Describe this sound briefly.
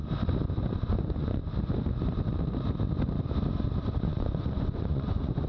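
BMW R1200GS flat-twin engine running at a steady cruising speed, with wind rushing over the camera microphone and road noise.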